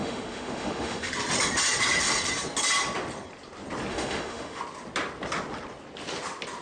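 Seven-story wood-frame building shaking on a shake table in a simulated earthquake: dense creaking, knocking and rattling of the timber structure, with short squeaks, growing quieter over the second half.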